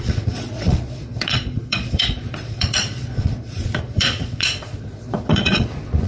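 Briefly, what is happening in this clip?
Wooden rolling pin rolling out a thin sheet of dough on a marble worktop: soft rubbing broken by irregular sharp knocks and clicks as the pin is worked over the dough and against the stone.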